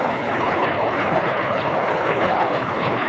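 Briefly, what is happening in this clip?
Boeing 737-200's twin Pratt & Whitney JT8D turbofans at takeoff thrust.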